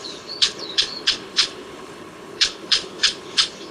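Red-backed shrike giving its rough 'chilp' calls: two series of four short, harsh calls, about three a second, with a pause of about a second between the series. It uses this call both as an alarm and to mark its territory.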